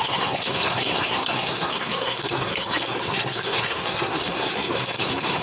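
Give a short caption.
Mutton and potato curry bubbling in an aluminium pot on a gas burner while a metal spoon stirs it, scraping and knocking against the pot's side again and again.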